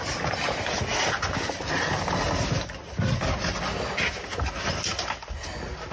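Scuffing and scraping of shoes, hands and clothing against sandstone walls as people squeeze through a narrow slot canyon, with scattered light knocks and a heavier thump about two and a half seconds in.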